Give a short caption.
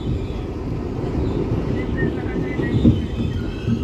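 R62A subway car running and braking into a station.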